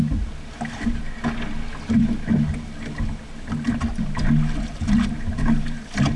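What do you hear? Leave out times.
Sea-Doo GTR 215 jet ski idling with a steady low hum.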